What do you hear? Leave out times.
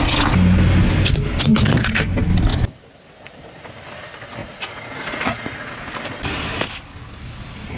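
Car tyre rolling over and crushing objects on asphalt.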